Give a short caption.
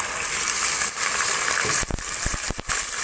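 Raw chicken pieces frying in hot oil with browned onions in a pot.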